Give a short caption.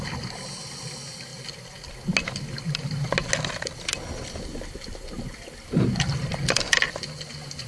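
Scuba diver breathing underwater through a regulator.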